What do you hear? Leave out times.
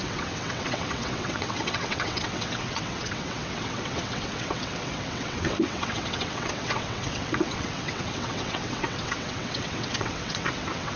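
European badger chewing and snuffling at a pile of chips: a stream of irregular small clicks and smacks from its jaws.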